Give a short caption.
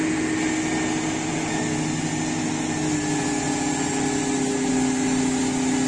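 Caterpillar tracked excavator's diesel engine running steadily.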